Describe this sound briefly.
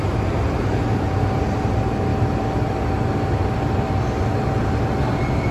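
MTR M-train electric multiple unit running along the track: a continuous rumble of wheels and running gear.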